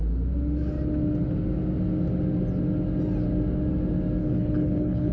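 Wheel loader's diesel engine heard from inside the cab. Its pitch rises about half a second in, holds higher for about five seconds, then settles back near the end.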